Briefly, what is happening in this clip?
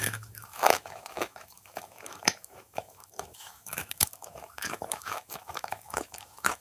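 Shortbread cookies coated in a thick paste being bitten and chewed right at a clip-on microphone: dense, irregular crunches throughout.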